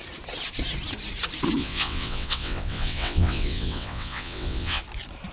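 Close, irregular rubbing and scraping with scattered clicks and knocks, the sound of things being handled near the microphone.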